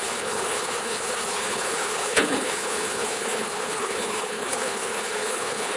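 Honey bees from an opened hive buzzing steadily in a dense, even hum as they are smoked off the top bars. A single sharp knock about two seconds in.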